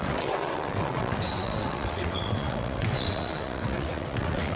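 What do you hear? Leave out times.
Basketball game in a large echoing gym: a basketball bouncing on the hardwood floor now and then, a few short high sneaker squeaks, and voices of players and onlookers throughout.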